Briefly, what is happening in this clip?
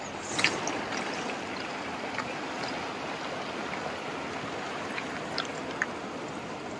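Running water of a stream, a steady rushing hiss.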